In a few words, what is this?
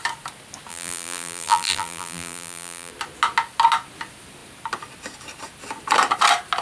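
vacuum cleaner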